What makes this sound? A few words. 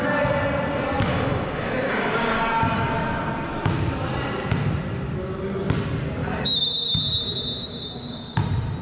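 ball bounce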